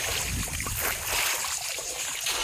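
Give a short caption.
Repeated splashing and sloshing as a bamboo polo fish trap is plunged over and over into shallow, muddy pond water by someone wading.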